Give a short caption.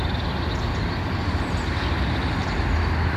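Steady low outdoor rumble, like distant traffic, with faint scattered high ticks over it.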